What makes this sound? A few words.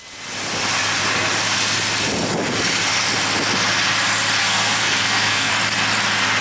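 tractor engine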